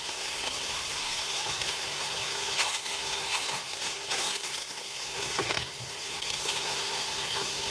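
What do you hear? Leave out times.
Water running steadily from a kitchen tap as the glass spice jars are washed, with occasional clinks and knocks.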